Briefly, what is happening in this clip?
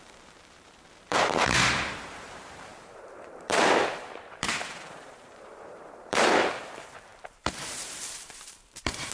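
Shots of a fireworks battery.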